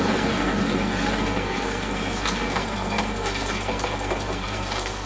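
Freshly boiled water poured from a kettle into a stainless steel saucepan, a steady splashing pour that slowly gets quieter as the pan fills, to soak off burnt-on sugar.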